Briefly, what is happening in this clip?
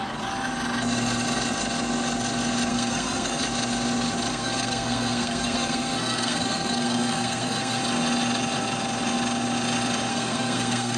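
Milling machine spindle running a quarter-inch end mill through the back face of an aluminium GT22 turbo compressor wheel, cutting its superback down to height. A steady machining hum with cutting noise over it, and a low tone that swells and fades in a slow, regular rhythm.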